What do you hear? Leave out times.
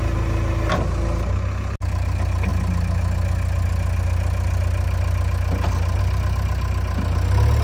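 JCB 3DX backhoe loader's diesel engine running, growing louder and heavier at times as the hydraulic arm and buckets are worked, with a few short clanks.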